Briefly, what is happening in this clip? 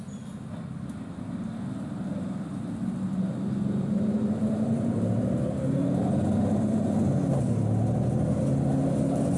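Mercedes-Benz Citaro C2 city bus engine heard from inside the bus, getting louder as it pulls away and accelerates. Its note rises and drops back several times as it changes up through the gears.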